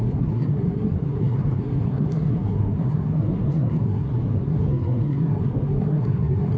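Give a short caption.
Steady low rumble of cabin noise inside an Airbus A350-900 in flight: airflow and its Rolls-Royce Trent XWB engines.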